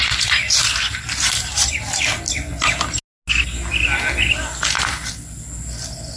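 Irregular crackling and rustling of footsteps and handling in dry stems and water hyacinth at a pond edge, with a sharper cluster of clicks about four and a half seconds in, then quiet.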